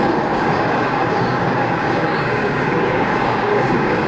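Model train running steadily along the layout's track, heard over the low, continuous murmur of a busy exhibition hall.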